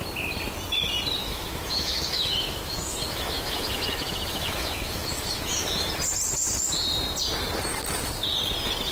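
Small songbirds singing: high chirps and short rapid trills, busiest about six and a half seconds in.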